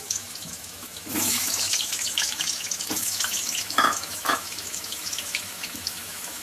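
Potato wedges deep-frying in hot oil in a kadhai: a dense, steady sizzle and crackle. It grows louder about a second in, as more pieces are in the oil, with a few sharper crackles around the middle.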